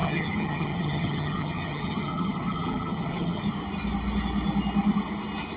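ENC Axess bus running, heard inside the cabin: the Cummins Westport L9N natural-gas engine and road noise make a steady low rumble, and the deepest part grows stronger about four seconds in.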